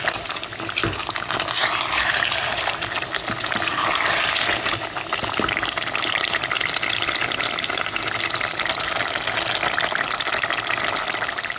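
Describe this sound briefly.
A pot of curry cooking and sizzling while a spoon stirs it, with scattered scraping clicks against the pot.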